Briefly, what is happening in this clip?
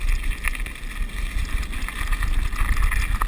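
Mountain bike riding over snow and slush, the tyres hissing on the track with occasional knocks and rattles over bumps. Wind noise on the camera's microphone runs underneath throughout.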